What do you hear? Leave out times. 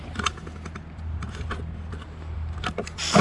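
Clicks and rustles from a handheld camera being handled against tent fabric, over a steady low hum.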